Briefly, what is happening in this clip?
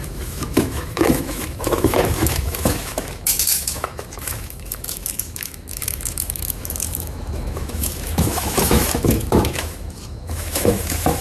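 Plastic wrapping crinkling and cardboard rustling as fan parts are handled in a box, broken by many small irregular knocks and rustles.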